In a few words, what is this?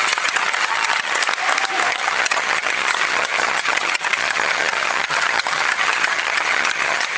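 applause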